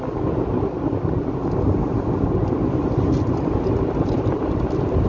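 Steady road noise inside a moving car's cabin: tyres on the pavement and the car running at highway speed, with a few faint ticks in the second half.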